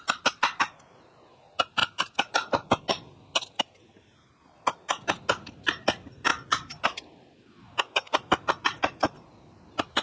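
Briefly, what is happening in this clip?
A hand tool working a wooden pole on a trestle.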